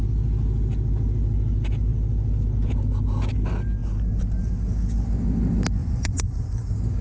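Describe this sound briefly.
Pickup truck engines running steadily and low while a Chevrolet Silverado stuck in sand is pulled free on a tow strap.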